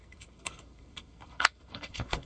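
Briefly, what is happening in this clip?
Hand tools and small metal and plastic RC car parts handled on a workbench mat.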